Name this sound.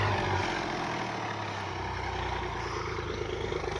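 tractor engine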